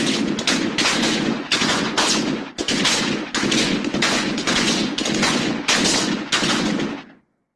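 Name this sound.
machine gun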